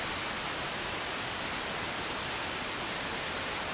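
Loud steady hiss of static starting abruptly just after a moment of silence: the audio of an analog satellite TV receiver after the channel's signal has been switched off.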